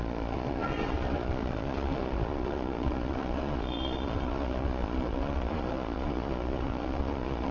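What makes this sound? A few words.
machinery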